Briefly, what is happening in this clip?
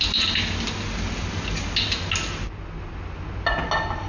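Hot cooking oil sizzling and crackling in a wok as whole fried fish are lifted out with tongs.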